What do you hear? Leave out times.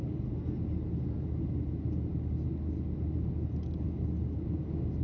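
Steady low drone of a jet airliner's engines and airflow heard from inside the passenger cabin in flight, with a few faint ticks.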